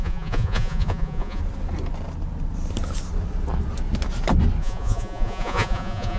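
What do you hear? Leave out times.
Light clicks and knocks of hands handling the interior of a Lada 2107.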